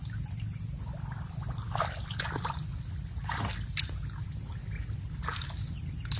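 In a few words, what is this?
wading in mud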